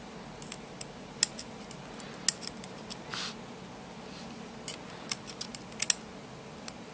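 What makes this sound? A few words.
tweezers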